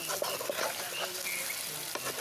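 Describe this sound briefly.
Long metal ladle scraping and knocking against a large metal pan as chicken fry is stirred, in quick irregular strokes, over the steady sizzle of the meat frying.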